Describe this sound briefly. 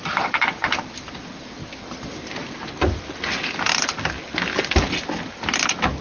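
Hand tools on the rear differential's fill plug: a socket and extension clicked onto a ratchet and the ratchet set to the plug. Scattered metallic clicks, clinks and knocks, with a few short bursts of rapid clicking.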